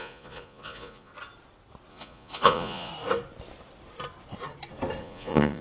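Ratchet clicking on the rear brake caliper bolts of a BMW E46, then scattered metal clinks and a few louder knocks as the caliper is worked off the brake disc.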